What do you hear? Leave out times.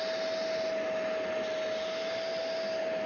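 Hoover Spotless portable carpet cleaner running with a steady motor whine, its hand tool sucking at the carpet as it is worked back and forth.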